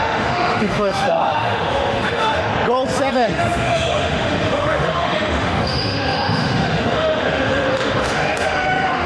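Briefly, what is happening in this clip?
Basketball game sounds in a gymnasium: a basketball bouncing on the hardwood court with scattered sharp knocks, over constant chatter of players and spectators echoing in the hall.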